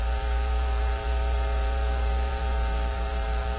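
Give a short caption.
Steady electrical mains hum with a buzzy edge, unchanging and with no other sound over it.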